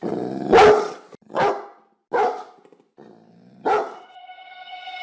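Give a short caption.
Large dogs barking with deep barks, from two recordings. The first is a dull, hissy run of quick barks that stops suddenly.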